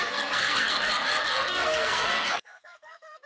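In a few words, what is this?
laughter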